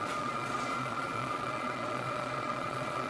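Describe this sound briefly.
Steady hum of the boiler room's machinery: the circulating pumps and motors of a wood chip boiler heating system. A constant high-pitched whine rides over the noise without change.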